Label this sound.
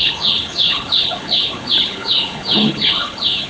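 animal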